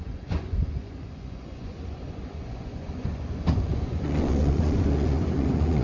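A first-generation diesel railcar, built in 1958, running into the station. Its diesel engine rumbles low, with two sharp knocks early on, then grows clearly louder from about three and a half seconds in as the railcar pulls alongside.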